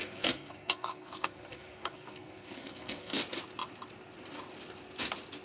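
Boiled potatoes being squeezed and mashed by hand in a bowl: irregular soft squishes with a few sharp clicks.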